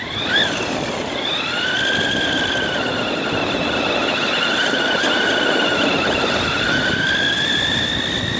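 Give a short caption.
Motor and drivetrain of a 1/10-scale Redcat monster truck whining as it drives, the pitch sliding up and down with the throttle, over a rough rumble of tyres on gravel and grass.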